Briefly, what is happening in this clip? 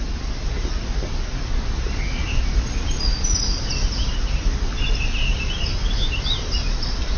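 Small birds chirping and singing in short, high phrases scattered throughout, over a steady low outdoor rumble.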